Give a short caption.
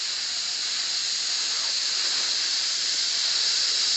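A steady high-pitched hiss, like escaping steam, growing steadily louder throughout.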